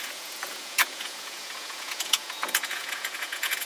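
Socket ratchet clicking in short quick runs while undoing the 14 mm front seat-mounting bolts, with a sharp metal click about a second in.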